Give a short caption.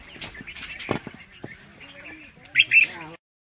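Small birds chirping.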